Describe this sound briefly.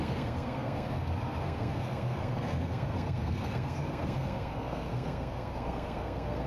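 Toei Ōedo Line linear-motor subway train running through its tunnel, heard from inside the car: a loud, steady low rumble of the moving train.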